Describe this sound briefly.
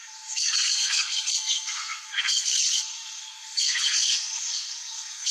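Birds squawking in repeated short, harsh calls throughout.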